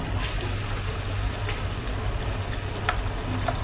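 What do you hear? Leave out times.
Pomegranate sauce poured from a small saucepan into a hot frying pan, sizzling and bubbling around chicken pieces in butter and oil.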